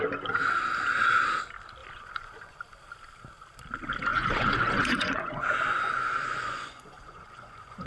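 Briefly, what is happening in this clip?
Scuba diver breathing through a regulator underwater.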